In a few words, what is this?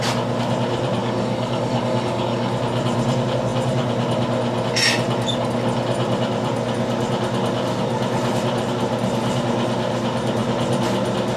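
wood lathe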